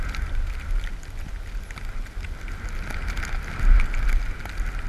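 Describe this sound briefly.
Wind buffeting the camera microphone during a downhill ski run, a gusty low rumble, over the steady hiss of skis gliding through powder snow.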